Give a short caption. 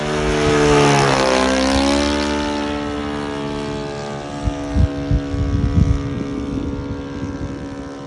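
Saito 125a four-stroke glow engine on a radio-controlled Christen Eagle II biplane, turning a 16x6 propeller as it flies overhead.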